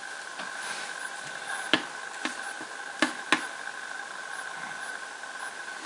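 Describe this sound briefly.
Light clicks and taps of fingers handling and tapping a smartphone's glass screen.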